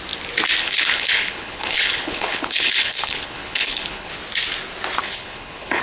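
A kitten scrabbling and playing at a carpeted cat tree: a run of short, irregular scratchy, crinkling sounds, thickest from just under half a second in to about two and a half seconds in, then a few scattered ones.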